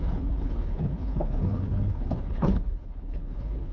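Truck engine running steadily in the cab, with a few light knocks and one loud thump about two and a half seconds in as the cab door slams shut.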